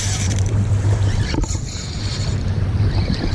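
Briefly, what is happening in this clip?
Wind rumbling on the microphone with a steady low hum, while a spinning reel is worked against a hooked fish.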